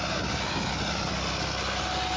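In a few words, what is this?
tractor engine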